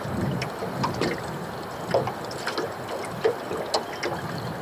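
Small waves lapping against the hull of a drifting dinghy: irregular short slaps and splashes a few times a second over a steady low wash of water.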